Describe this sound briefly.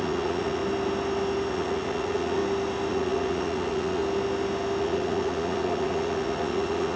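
A steady electrical hum on one held tone over a low noise, unchanging in pitch and loudness throughout.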